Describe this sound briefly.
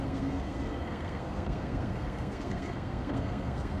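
HAA coal hopper wagons of a merry-go-round train rolling slowly past, a steady rumble with scattered clicks and knocks from the wheels and running gear. Faint squealing tones come and go.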